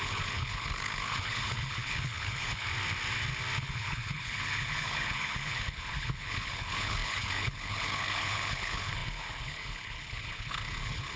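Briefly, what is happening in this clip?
Modified 24 hp, 196cc Honda GX200 single-cylinder four-stroke kart engine heard onboard under hard driving, its revs climbing and falling several times as the kart accelerates out of corners and lifts off into the next. Heavy wind buffeting on the microphone runs underneath.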